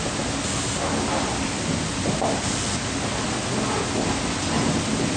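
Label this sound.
paper rustling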